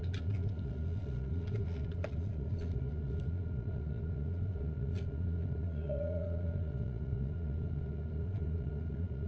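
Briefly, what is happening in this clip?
Steady low rumble inside an airliner cabin as the jet engines run at taxi power, with a constant high-pitched whine over it and a few faint clicks.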